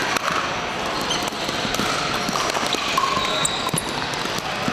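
Steady din of a large sports hall full of pickleball games: frequent sharp pops of paddles hitting plastic balls on the surrounding courts, over a murmur of distant voices, with a few short squeaks.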